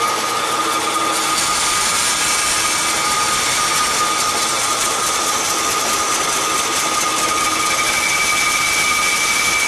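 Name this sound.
bandsaw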